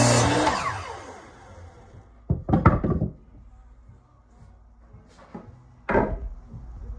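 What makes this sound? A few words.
miter saw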